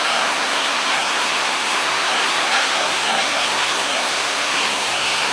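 A plaza fountain's water jets splashing steadily into their pool, an even hiss of falling water.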